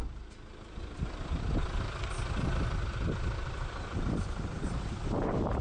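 Camper van driving slowly over a cracked, broken asphalt road: a steady low rumble of engine and tyres with irregular jolts from the rough surface, and a sharp thump right at the start.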